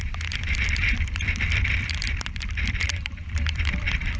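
Strong wind buffeting the microphone over the rush of waves and spray along a heeled sailing yacht, with spray hitting the camera in a patter of small ticks.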